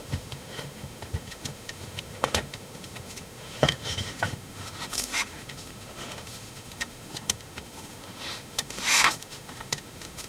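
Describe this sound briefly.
Thin aluminium drink can, blackened from cooking in the fire, being torn and peeled open by hand.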